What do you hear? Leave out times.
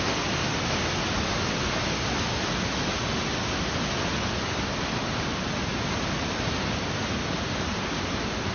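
Waterfall and stream cascades.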